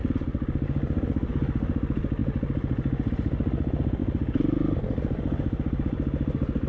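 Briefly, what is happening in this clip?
KTM 350 EXC-F's single-cylinder four-stroke engine running on an enduro ride, its note rising and falling again and again as the throttle opens and closes.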